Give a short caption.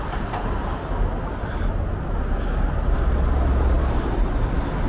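Street traffic.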